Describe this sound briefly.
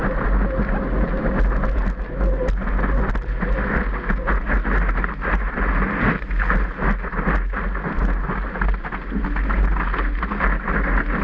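Whitewater and spray rushing over a surfboard during a wave ride, with wind buffeting the board-mounted camera's microphone in a heavy low rumble.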